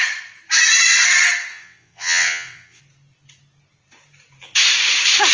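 Baby goat bleating: four loud, harsh cries, the first already under way at the start, the third short, the last sliding down in pitch near the end.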